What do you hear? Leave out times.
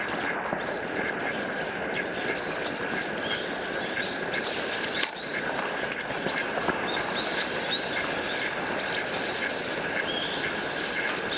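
Light rain making a faint, steady hiss, with small birds chirping and twittering throughout.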